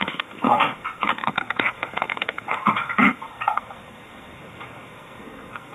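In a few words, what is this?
microphone noise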